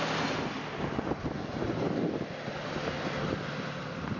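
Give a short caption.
A 1983 GAZ-53A fire truck's V8 petrol engine, with tyre noise, approaching at road speed.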